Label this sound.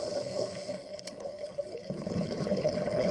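scuba bubbles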